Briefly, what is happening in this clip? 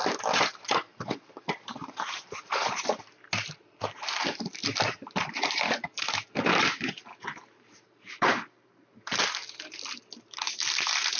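Foil wrappers of 2016 Bowman Draft baseball card packs crinkling and rustling as the packs are handled.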